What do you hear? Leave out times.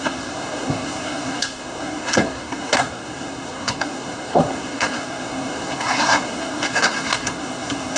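Sheet metal being bent and handled against a steel conduit barrel on a wooden bench: irregular clicks, taps and knocks.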